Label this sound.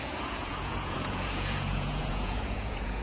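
vehicle engine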